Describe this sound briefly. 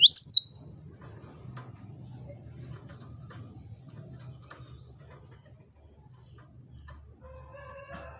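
Cinereous tit (gelatik batu) calling.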